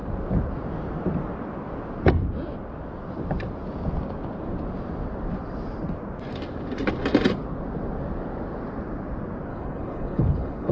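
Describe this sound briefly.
Kayak on open water.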